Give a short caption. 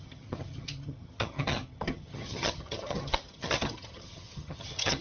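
Packing tape being cut with scissors and the cardboard flaps of a box scraped and pulled open by hand: an irregular run of sharp clicks, rips and scrapes.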